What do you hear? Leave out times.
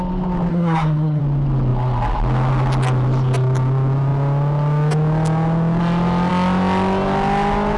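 Honda Civic rally car's four-cylinder engine, heard from inside the cabin, driven hard through the gears: the pitch climbs in long sweeps and falls back sharply at each shift or lift-off.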